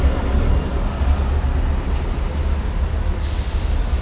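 Steady low rumble of a Hong Kong double-decker tram and the street traffic around it, heard from the tram's upper deck, with a brief hiss near the end.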